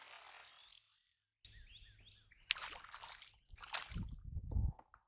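Hooked bass thrashing at the surface beside a kayak, with a few sharp splashes a little over halfway through and a louder low rumble of water and handling just after.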